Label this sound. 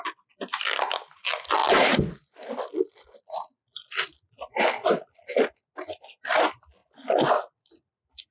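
plastic wrap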